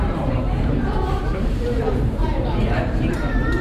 cologne, zoo, eingangsbereich
sonntag mittags am koelner zoo, besucherandrang, das klicken der ticketmaschinen, stimmengewirr, walkie talkie durchsagen, anweisungen
soundmap nrw - social ambiences - city scapes - topographic field recordings